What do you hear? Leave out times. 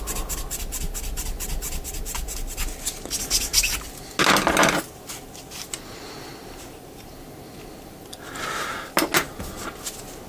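Handheld rotary tool with a small diamond burr running at a steady speed, grinding away the hardened putty firewall of a 1:64 diecast car body.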